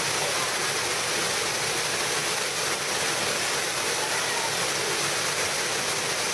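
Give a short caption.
A waterfall of about 100 ft pouring steadily into its plunge pool: a loud, even rush of falling water that never lets up.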